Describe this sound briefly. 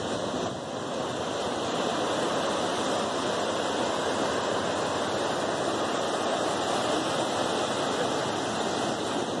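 Sea surf washing in over a rocky shore, a steady rushing noise with no let-up.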